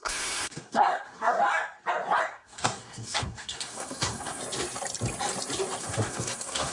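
A kitchen tap runs steadily into a sink, water splashing, from about three seconds in. Before that come a few short, loud vocal sounds.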